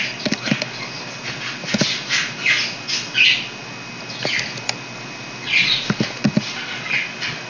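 Computer keyboard keys and mouse buttons clicking in an irregular scattered run of sharp taps and short scratchy strokes. The loudest click comes about two-thirds of the way through.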